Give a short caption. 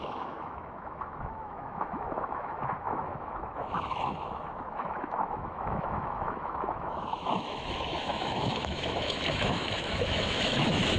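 Ocean water sloshing and splashing close around a helmet-mounted GoPro.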